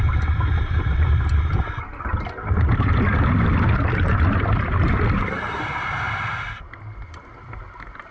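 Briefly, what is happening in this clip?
A scuba diver breathing through a regulator underwater.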